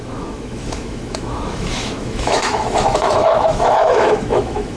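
Hands handling LEGO Technic plastic parts and a sticker: a few light clicks, then about two seconds of soft rubbing and scraping in the middle.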